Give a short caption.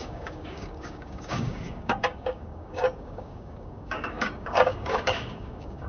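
Metal hand tools clicking, clinking and knocking against copper water pipes as adjustable pliers are fitted onto a pipe elbow. The knocks come at irregular moments.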